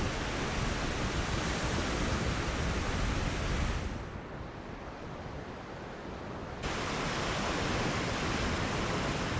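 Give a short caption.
Steady rush of surf washing onto a sandy beach, mixed with wind noise.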